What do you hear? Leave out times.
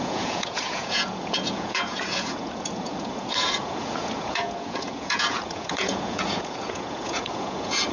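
Steel cookpot and utensils knocking and clinking irregularly, with a wooden spoon stirring chunks of beef in the metal pot.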